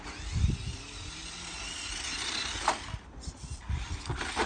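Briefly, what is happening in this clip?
Tamiya Comical Avante electric RC buggy running on a concrete path and over ramps: its motor and gears whine, rising and falling with the throttle, over tyre noise, with several sharp knocks as it lands.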